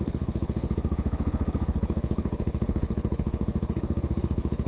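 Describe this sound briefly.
Dirt bike engine running steadily.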